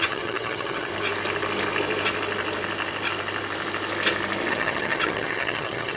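Small motorised display turntable running faintly: a steady low hum with light, irregular clicks.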